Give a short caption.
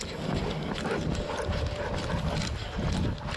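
A runner's footsteps on a dirt trail: an irregular run of crunches and knocks over a constant low rumble from the jostling body-mounted camera.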